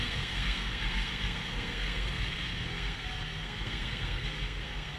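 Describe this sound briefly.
Yamaha SX Viper snowmobile's 700 triple two-stroke engine running at a steady cruise.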